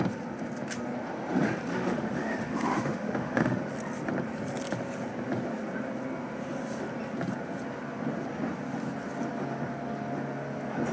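Inside a 115 series electric train under way: steady rolling noise of wheels on rail, with scattered light clicks and knocks. A low steady hum comes up about nine and a half seconds in.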